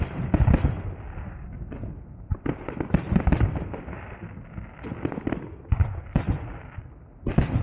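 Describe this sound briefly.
Fireworks display: salute shells bursting in a dense, continuous barrage of sharp bangs and booms over a rumbling background, with a few slightly quieter stretches between the heaviest volleys.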